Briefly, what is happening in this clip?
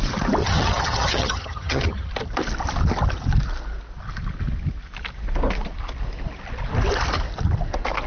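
Wind on the microphone and water against the hull of a small outrigger fishing boat, with scattered knocks of gear being handled aboard.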